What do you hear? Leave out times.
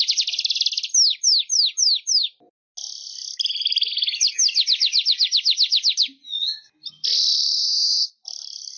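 Manyar weaverbird singing.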